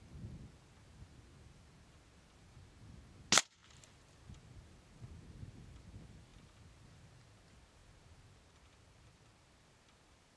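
A single shot from a Theoben Rapid 25 pre-charged pneumatic air rifle, a sharp crack about three seconds in.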